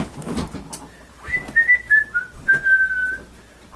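A person whistling a tune: a few short stepped notes, then one longer held note. Before the whistling begins there are a few knocks and rustles of movement.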